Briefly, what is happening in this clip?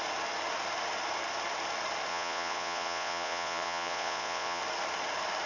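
Home-movie film projector running: a steady mechanical whirr and clatter with a thin high whine, unchanging.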